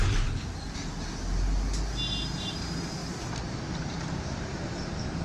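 Inside an articulated city bus: a burst of noise as the doors shut at the start, then the engine and road rumble rises as the bus pulls away from the stop. A few brief high squeaks come about two seconds in.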